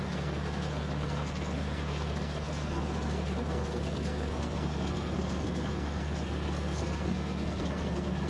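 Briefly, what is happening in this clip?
Kubota BX23S compact tractor's three-cylinder diesel engine running steadily under load while it pulls a 60-inch Dirt Dog land plane, with the plane's steel blades scraping and churning gravel and dirt.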